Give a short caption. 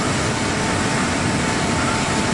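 Cabin noise of a Boeing 767-200ER heard from a seat over the wing during landing and rollout: a loud, steady rumble of engines and airflow carrying a thin whine.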